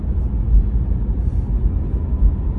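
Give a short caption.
Car driving on a road: steady low rumble of engine and tyres, with short swishes of hiss now and then.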